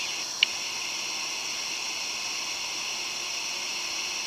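Steady, faint high-pitched buzzing hiss, with one short click about half a second in.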